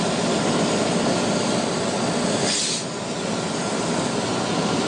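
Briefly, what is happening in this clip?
Loud, steady rushing noise from industrial fin-fan cooler cleaning work.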